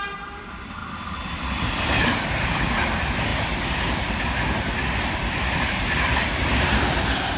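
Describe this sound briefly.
Irish Rail 201 class diesel locomotive hauling a Mark 4 coach set.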